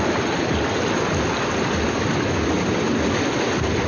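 Steady rush of water streaming down open water slides.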